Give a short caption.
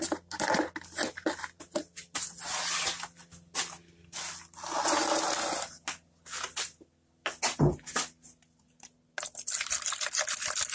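Evapo-Rust rust remover being poured into a container over a hammer head, trickling and splashing in several spells.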